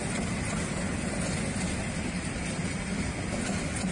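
Coaches of a long-distance passenger train rolling past close by: a steady rumble of steel wheels on rail. Two pairs of sharp clacks, about half a second in and again near the end, come as the wheels cross rail joints.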